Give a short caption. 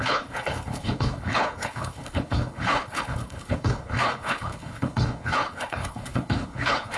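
Vinyl record scratched on a turntable, repeating a hybrid scratch that uses a kick-and-snare drum sample.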